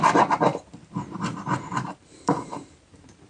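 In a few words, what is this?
scratch card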